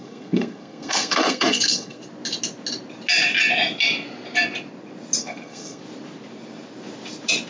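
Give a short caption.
Metal clinks and clanks from a retard chamber being screwed onto sprinkler-valve trim pipework and turned with an adjustable wrench.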